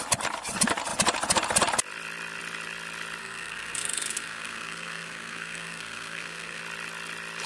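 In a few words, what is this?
cement mixer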